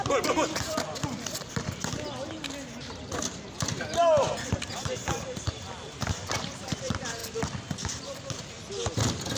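A basketball bouncing on a hard outdoor court in irregular knocks, with people's voices around it. There is a loud shout about halfway through.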